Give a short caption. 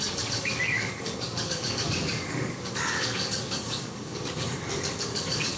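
Birds chirping now and then, several of the short chirps falling in pitch, over a steady pulsing insect chorus.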